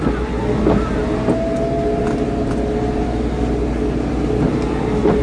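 Steady mechanical drone of engines running on moored purse-seine fishing boats, a low rumble with a steady humming tone, with a few short sharp sounds over it.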